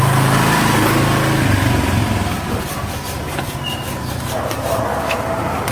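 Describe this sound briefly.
A motor vehicle engine passing by.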